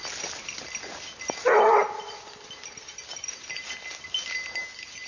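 A Grand Basset Bleu de Gascogne hound gives a single short bay about one and a half seconds in, a hound giving tongue on the hare's scent.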